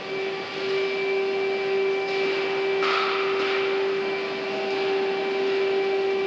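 Vacuum cleaner running steadily with a constant motor whine. About two and a half seconds in, a louder rush of air lasts for about a second.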